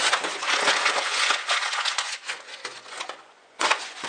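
Newspaper being crumpled by hand into balls and stuffed into a wood cookstove's firebox to lay a fire: a dry crackling rustle in two bouts, with a short pause a little before the end.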